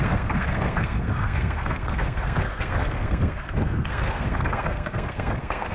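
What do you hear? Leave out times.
Mountain bike descending a rough natural trail: wind rushing over the microphone, with tyre noise and frequent knocks and rattles from the bike over the bumps.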